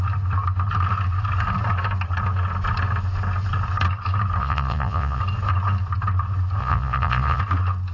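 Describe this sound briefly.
Steady underwater noise of a scallop dredge under tow across the seabed, heard from a camera on the dredge frame: a constant low drone that does not let up.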